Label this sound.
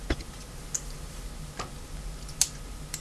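cordless drill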